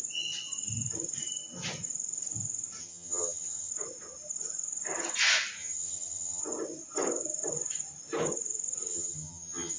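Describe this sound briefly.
A felt duster wiping a whiteboard in soft, faint strokes.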